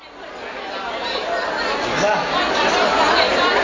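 Indistinct chatter of many people talking at once, fading in from silence at the start.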